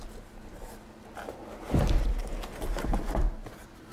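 Shrink-wrapped cardboard trading-card boxes being lifted out of a cardboard shipping case and set down in stacks: faint rustling, then a run of dull thumps and knocks about halfway through.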